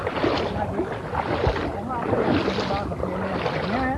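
Feet wading through shin-deep floodwater, sloshing and splashing with each stride, about one step a second. Faint voices are heard in the background.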